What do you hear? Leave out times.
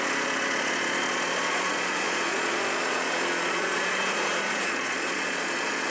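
Aprilia SL1000 Falco's V-twin engine running under way, picked up by a microphone taped to the frame and filtered to bring out a faint high-pitched ticking at about half engine speed. The owner does not know its cause and notices it most off the gas. The engine pitch rises and falls with the throttle.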